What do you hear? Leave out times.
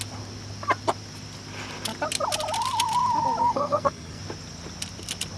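Hens clucking.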